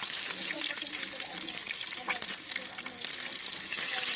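Tilapia frying: a steady sizzle with scattered small crackles and pops, getting louder about four seconds in.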